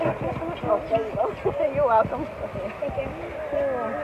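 Indistinct talking from more than one person's voice, with no clear words.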